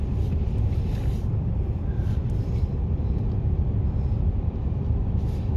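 Steady low rumble of a car's engine and tyres heard from inside the cabin while driving on a snow-covered highway, with a few faint swishes of the windshield wiper.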